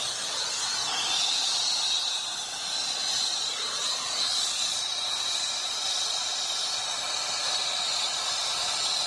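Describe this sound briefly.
Brazing torch flame hissing steadily while a copper refrigerant line is brazed onto a heat pump's service valve.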